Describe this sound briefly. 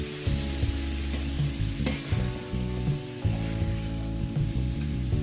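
Sliced bilimbi and ground spice paste sizzling in a hot wok, with a metal spatula stirring and scraping against the pan in repeated sharp clicks.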